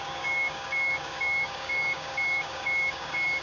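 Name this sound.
reversing alarm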